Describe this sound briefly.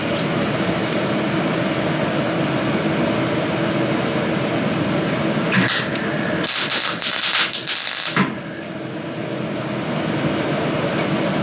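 MIG welder tack-welding a steel exhaust pipe.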